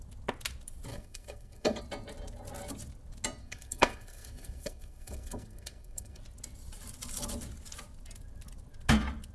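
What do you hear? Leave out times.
Metal fireplace tongs knocking, clinking and scraping against burning Douglas fir logs and the iron grate as the logs are rearranged, amid the fire's crackling and popping: irregular sharp clicks and knocks, a few of them loud.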